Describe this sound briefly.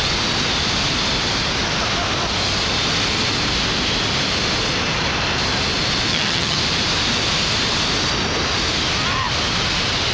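Loud, steady rush of wind over the GoPro 8's microphone during a fast zipline descent at about 120 km/h.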